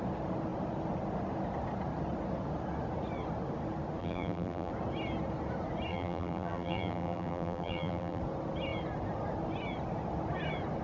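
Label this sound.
bird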